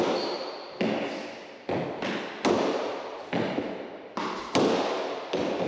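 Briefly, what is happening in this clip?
A hard rugby fives ball struck by gloved hands and smacking off the walls and wooden floor of an enclosed four-wall court.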